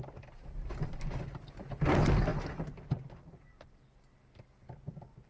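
Car collision heard from inside the dashcam car: a single loud bang about one and a half seconds in as another vehicle strikes it, followed by scattered small clicks and knocks.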